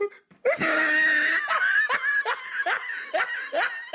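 High-pitched comic laughter: a long held cry, then a run of quick 'ha' bursts, about two or three a second, that stops suddenly near the end.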